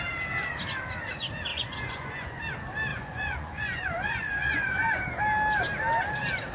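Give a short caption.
Golden jackals howling in chorus: several faint, overlapping wavering wails mixed with short rising-and-falling yips.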